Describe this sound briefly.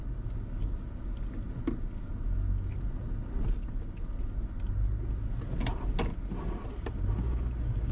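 Pickup truck crawling over a rocky dirt trail, heard from inside the cab: a steady low engine and drivetrain rumble with scattered knocks and crackles of tyres rolling over rock and gravel.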